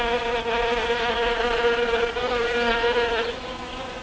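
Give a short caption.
Insects buzzing.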